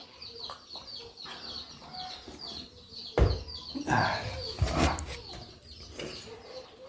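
Chickens calling in the background, short high calls repeating several times a second. Eating sounds come from the table: a sharp knock a little before halfway, as of a steel vessel set down, then about a second of mouth noises from rice being eaten by hand.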